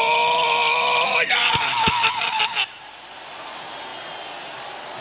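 A voice shouting in long, high, wavering held cries, which cut off suddenly about two and a half seconds in. After that comes the steady murmur of a large congregation of worshippers.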